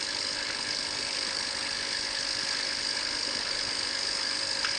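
Steady electrical hum with a thin, high-pitched whine held on one note, and a small tick near the end.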